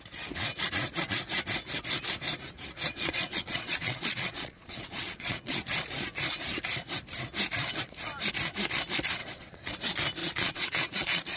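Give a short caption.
Wood being cut with a hand saw.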